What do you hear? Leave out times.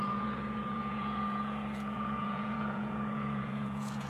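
A steady mechanical hum with a faint high whine held at one pitch.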